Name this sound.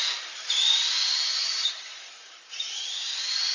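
RC car motor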